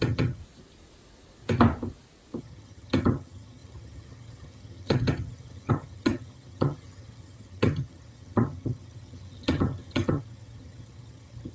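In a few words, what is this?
knocking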